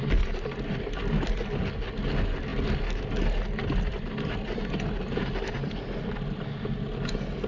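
Road bike climbing a steep street: a steady rumble of tyres rolling over rough asphalt and wind on the microphone, with scattered small crackles and clicks.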